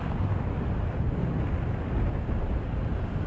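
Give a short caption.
Wind buffeting the microphone of a moving rider, over the low rumble of road traffic.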